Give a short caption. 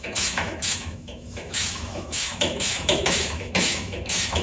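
Hand ratchet wrench clicking as a bolt on a UTV's front suspension is tightened.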